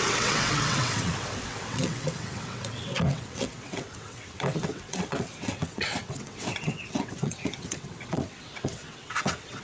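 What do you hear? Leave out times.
A long screwdriver working a screw at a washing machine gearbox mounting, metal tool against metal and plastic.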